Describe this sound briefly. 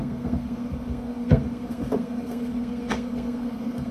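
MIG welder tacking a patch panel onto a sheet-steel car door skin.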